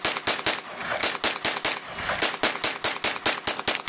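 Ruger PC Charger 9mm pistol-calibre carbine in a rapid semi-automatic mag dump: a fast string of sharp shots, about five a second, broken by two short pauses.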